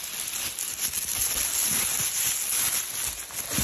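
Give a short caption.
Plastic shopping bag rustling and crinkling as clothes are pulled out of it.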